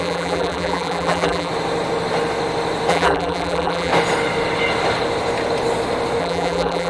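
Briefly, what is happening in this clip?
Cabin sound of a JR Hokkaido KiHa 40 diesel railcar under way: steady drone of its diesel engine and wheels on the rails.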